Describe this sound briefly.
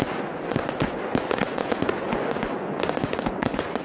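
Aerial fireworks going off.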